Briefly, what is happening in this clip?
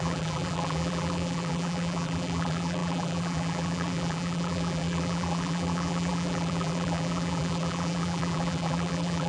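Light aircraft engine and propeller running steadily.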